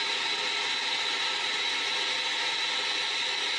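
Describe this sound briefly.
Brazing torch burning steadily with a hissing rush, a faint high whistle in it, as it heats a 3/4-inch copper refrigerant line joint.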